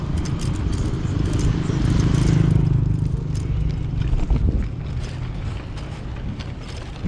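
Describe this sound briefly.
Ride noise from a bicycle on a rough dirt road: wind rushing over the microphone and tyres rolling on gravel, with scattered clicks and rattles. Small motorcycles' engines swell and fade as they pass now and then.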